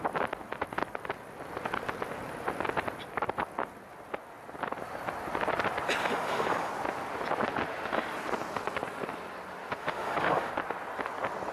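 Riding noise of a recumbent trike rolling along a highway: road and wind noise full of rapid, irregular crackling clicks. The noise swells briefly as traffic passes near the end.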